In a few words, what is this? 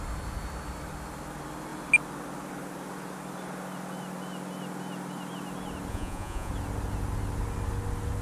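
model plane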